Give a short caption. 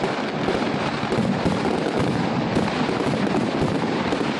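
Fireworks finale: a dense, unbroken barrage of shell bursts and crackling.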